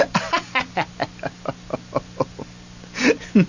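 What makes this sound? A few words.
laughter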